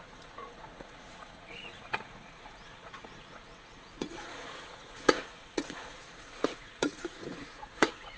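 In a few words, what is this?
ladle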